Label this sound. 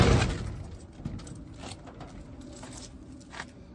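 garage door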